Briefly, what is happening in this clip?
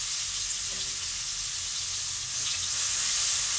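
Chopped onion and ginger sizzling in hot oil in a kadai.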